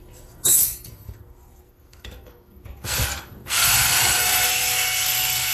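Cordless screwdriver running steadily for about two seconds near the end, backing a screw out of a laptop's base. A loud sharp click about half a second in, and a brief burst of noise shortly before the screwdriver starts.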